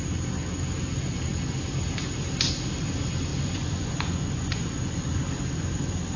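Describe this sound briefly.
Insects, crickets or similar, keep up a steady high-pitched drone, with a low steady hum underneath.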